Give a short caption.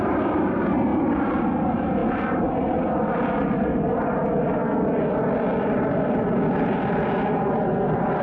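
General Dynamics F-16AM Fighting Falcon's single Pratt & Whitney F100 turbofan, a loud, continuous jet roar as the fighter manoeuvres overhead.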